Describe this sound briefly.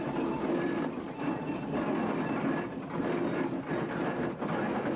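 Steam road rollers, one a Fowler, running as they drive slowly past: a continuous mechanical clatter from the engine and iron rolls, with a few faint steady tones underneath.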